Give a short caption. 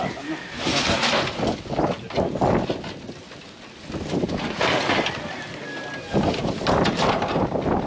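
Rusty corrugated metal roofing sheets and old wooden planks being dragged and lifted aside by hand, giving irregular scrapes, knocks and metallic clatter.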